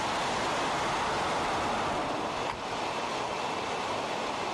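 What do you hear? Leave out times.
Loud, steady rush of air through the open bomb bay of a B-52 Stratofortress in flight.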